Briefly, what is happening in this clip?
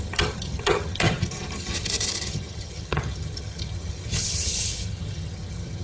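Plastic spring pop-up toys being handled and set down on a table.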